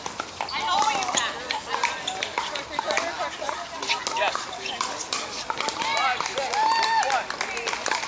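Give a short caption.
Scattered sharp pops of pickleball paddles hitting plastic balls on several courts at once, over background voices of players and onlookers talking.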